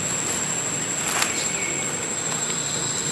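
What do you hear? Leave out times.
Insects calling in a steady, high-pitched drone.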